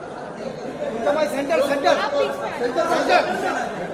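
Chatter of several people talking over one another, with no one voice clearly on top. It grows louder about a second in.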